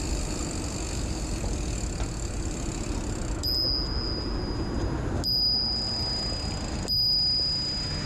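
Bicycle bell rung three times from about the middle on, roughly every second and a half, each a single bright ding that rings on, to warn pedestrians walking ahead on the path. Under it, a steady rumble of wind and tyres from the moving bike.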